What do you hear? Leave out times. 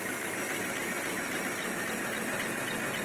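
CJ-type high-speed napkin-folding machine running.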